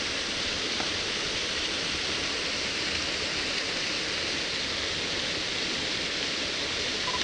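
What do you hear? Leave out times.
Steady rushing of a small mountain waterfall and stream, with a few faint clicks.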